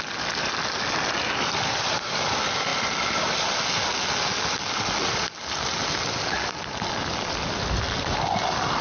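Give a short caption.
Food sizzling in a pan over a campfire: a steady hiss with scattered sharp crackles from the fire.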